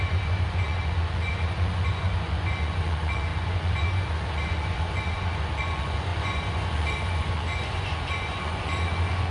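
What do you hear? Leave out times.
A freight train's lashed-up diesel-electric locomotives pulling away from a stand, their engines running under load in a deep, steady drone. A bell rings repeatedly throughout, and a few short hisses break in.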